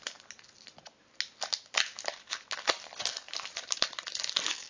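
Foil wrapper of a Pokémon Légendes Brillantes booster pack crinkling and crackling as it is handled. The crackles come thicker after about a second and a half.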